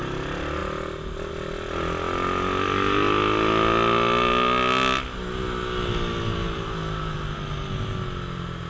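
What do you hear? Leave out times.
Small motor scooter engine running under way.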